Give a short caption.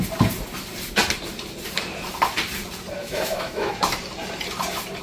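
Cane Corso puppies eating dry food from a bowl.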